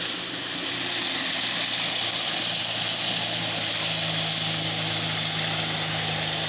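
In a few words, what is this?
motorboat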